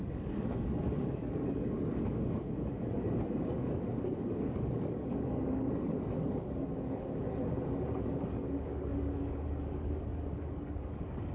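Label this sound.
electric train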